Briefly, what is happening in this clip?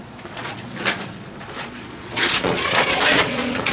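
A metal security screen door and the front door behind it being opened: a few sharp latch and handle clicks.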